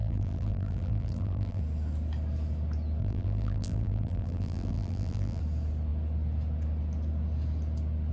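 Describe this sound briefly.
A steady low hum runs throughout, with faint mouth sounds of someone chewing soft cake over it.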